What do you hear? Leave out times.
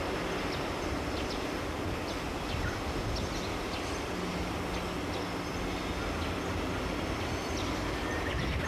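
JR Freight EF81 electric locomotive hauling a container freight train, approaching with a steady rumble of wheels on the rails and a faint low hum.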